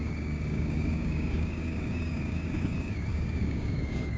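2013 Triumph Daytona 675R's inline-three engine running at a steady, low, even note while the bike is ridden, heard from a helmet-mounted camera, with a thin steady high whine above it.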